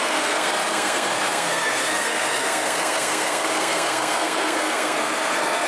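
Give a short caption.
DB Class 110 electric locomotive pulling away, its traction motors whining in a slowly rising pitch over a steady rushing noise as the train gathers speed.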